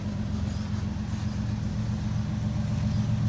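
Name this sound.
freight train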